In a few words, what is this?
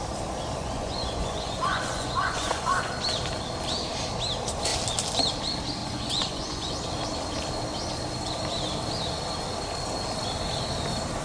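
bird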